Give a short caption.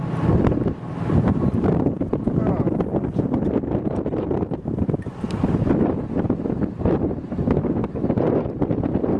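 Gusty wind buffeting the microphone, rising and falling throughout.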